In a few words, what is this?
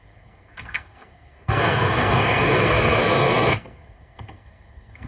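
stereo system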